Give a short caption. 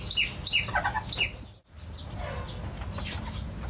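Domestic hens clucking softly while brooding.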